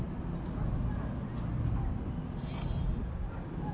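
Steady low rumble and hiss of background noise, with a few faint ticks.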